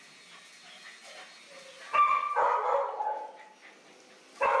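A dog barking at a cat, in two loud bursts: one about two seconds in that lasts about a second, and another starting near the end.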